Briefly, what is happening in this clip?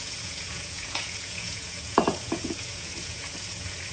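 Hot oil sizzling in a frying pan.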